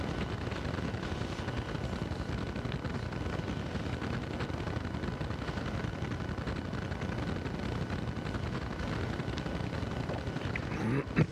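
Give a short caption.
Steady background hiss and rumble of room noise.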